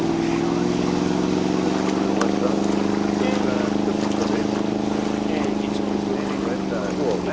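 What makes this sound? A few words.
motorboat engine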